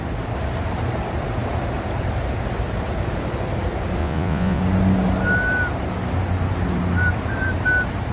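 Steady low outdoor background rumble, with a brief low hum near the middle and five short high chirps in the second half.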